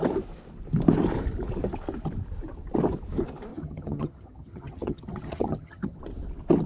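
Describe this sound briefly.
Water slapping irregularly against the hull of a drifting Sea-Doo Fish Pro.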